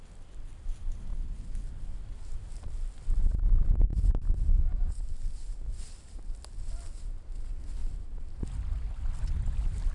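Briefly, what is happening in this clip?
Wind buffeting the microphone.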